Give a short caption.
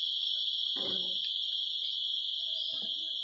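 Cicadas singing.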